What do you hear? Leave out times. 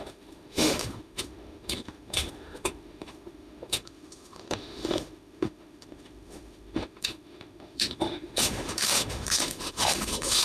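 A person chewing and biting crunchy food close to the microphone.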